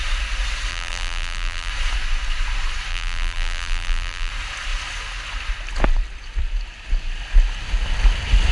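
Water rushing and a racing mat sliding down an enclosed waterslide tube, a steady hiss over a low rumble, with one sharp knock about two-thirds of the way through. The rumble grows rougher and louder near the end as the mat shoots out into the open, splashing run-out lane.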